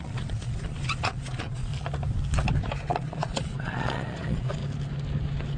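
Metal clicks and rattles from a boat trailer's bow winch as its strap and hook are unfastened from a jet ski's bow eye, with a short rubbing of the strap about three and a half seconds in. A low steady hum runs underneath.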